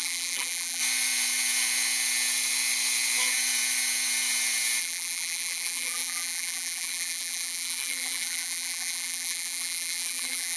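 Rotary tool running at high speed with a steady high-pitched whine, a snipped-off pin as its bit, drilling small rivet holes into plastic. Near the end it is switched off and winds down, its pitch falling until it stops.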